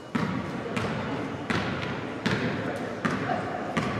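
A basketball is dribbled on a hardwood gym floor, with about six bounces spaced roughly three-quarters of a second apart.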